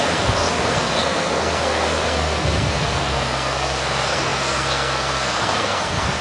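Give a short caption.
Steady rush of floodwater flowing across a road.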